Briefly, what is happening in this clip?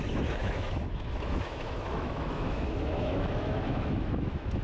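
Heavy wind rushing over the microphone and the rumble of skateboard wheels rolling fast on asphalt during a downhill run.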